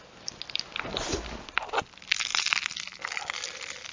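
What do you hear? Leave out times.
Pierogies being fried in olive oil in a small pot on a tiny wood-burning stove: scattered clicks and scrapes of the pot and food being handled.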